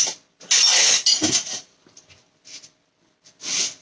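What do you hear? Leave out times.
Kitchen utensils and dishes handled.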